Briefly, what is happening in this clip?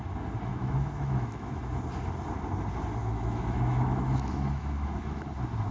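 A road vehicle's engine running nearby over a steady rumble of outdoor noise.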